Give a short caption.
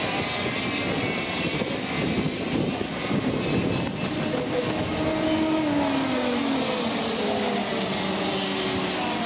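Racing kart engines running on a circuit, several heard at once, their pitch rising and falling as they accelerate out of and slow into corners.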